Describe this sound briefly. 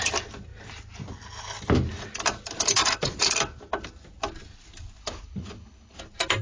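Metal hand tools clicking and clinking in irregular bursts.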